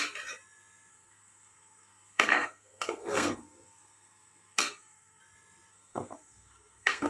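A metal spoon scraping and knocking against an aluminium cooking pot while stirring chopped ridge gourd, about seven separate short scrapes spread a second or so apart.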